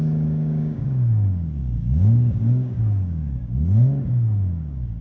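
Car engine revved in neutral through its exhaust. One rev is held for about a second at the start and then drops away, followed by three quick blips, each rising and falling back toward idle.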